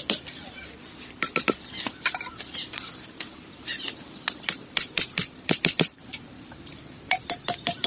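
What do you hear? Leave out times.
A knife blade hacking at bamboo stakes.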